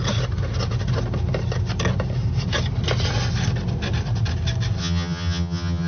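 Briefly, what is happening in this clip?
Thick white cardstock rustling and scraping under the fingers as a box's flaps are folded and tucked in edge to edge.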